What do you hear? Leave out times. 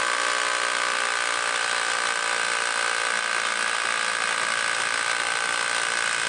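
AEG electric drill running steadily under load, its masonry bit boring into a concrete block: a steady motor whine.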